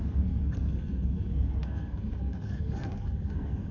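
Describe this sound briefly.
Light clinks and knocks from a stainless blender jar being handled and tipped to pour out thick praline paste, over a steady low rumble.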